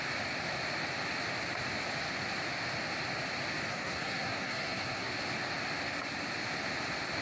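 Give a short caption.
Steady rushing of water cascading over the rocks of a waterfall.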